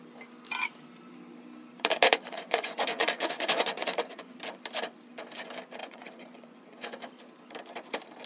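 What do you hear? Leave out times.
Thin plastic sheet being handled: a marker scratching across it.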